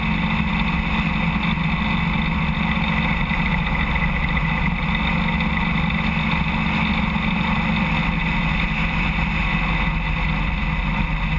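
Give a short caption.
Harley-Davidson Road King's V-twin engine cruising at highway speed, with steady wind rush over a low-mounted camera near the front wheel.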